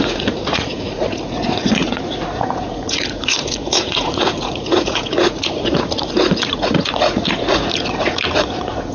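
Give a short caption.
Close-miked eating: chewing and biting through hand-mixed rice and fried pakoras, with many sharp, irregular crunches.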